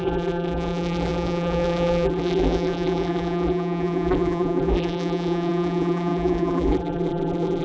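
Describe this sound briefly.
Motorcycle engine at full throttle, heard from a camera mounted on the bike.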